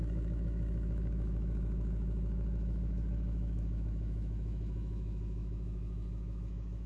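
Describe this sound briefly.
Ford Mustang GT's 5.0-litre V8 idling through its stock quad-tip exhaust, still cold.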